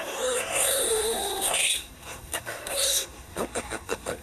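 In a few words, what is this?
piglet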